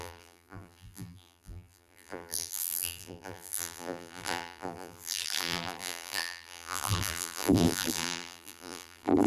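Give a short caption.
The windings of a microwave oven transformer being pried and pulled out of its steel core: irregular scraping and tearing of the coil and its insulation.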